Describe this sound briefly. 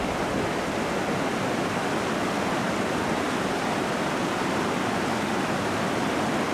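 Shallow stream babbling over rocks: a steady, even rush of running water.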